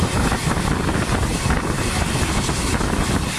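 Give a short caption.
Wind rushing and buffeting the microphone held out of a moving train's window, over the steady low rumble of the train running along the track.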